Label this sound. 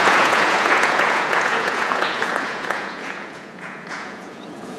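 audience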